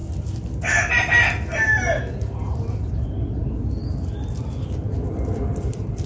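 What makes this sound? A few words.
rooster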